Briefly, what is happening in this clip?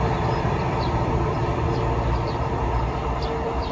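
DSB Class ME locomotive's EMD 645 two-stroke diesel engine running with a low, steady drone, fading slowly as the train pulls away. A few brief bird chirps sound over it.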